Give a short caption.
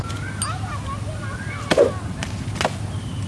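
A blade chopping into the trunk of a banana plant.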